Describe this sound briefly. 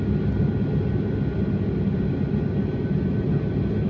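Steady cabin noise of a Bombardier CRJ200 climbing after takeoff: the even rumble of its rear-mounted General Electric CF34 turbofans and the airflow, heard from inside the cabin.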